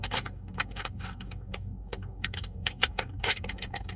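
Irregular light clicks and taps from handling small plastic makeup items, a lip gloss tube and its applicator wand, over the steady low hum of the car.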